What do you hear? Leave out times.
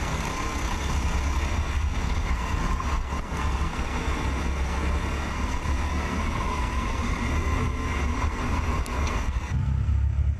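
Rental go-kart engines running hard among a pack of karts, heard on board the RT8 kart.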